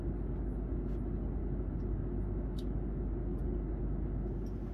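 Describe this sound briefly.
Steady low roar of a jet airliner's cabin at cruise, heard from a window seat beside the engine.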